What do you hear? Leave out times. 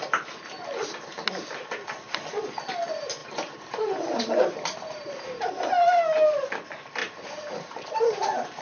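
Six-week-old Weimaraner puppies whining and squealing in many short cries that mostly fall in pitch.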